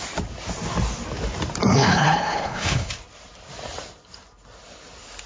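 Someone getting into a car's driver seat: rustling and shuffling against the seat and door, with a short breathy vocal sound about one and a half seconds in.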